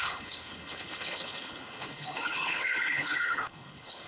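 An animal's drawn-out high call, held for about a second and a half past the middle, over faint soft taps and plastic crinkling as a round fluted cookie cutter is pressed into rolled dough on a plastic sheet.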